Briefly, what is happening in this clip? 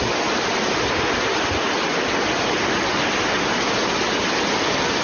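Steady rushing noise of rain and water on a flooded road, heard from inside a car.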